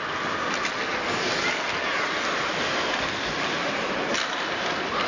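Ice hockey game: a steady scraping of skates on the ice with a few sharp clacks of sticks hitting the puck, over players' and spectators' voices.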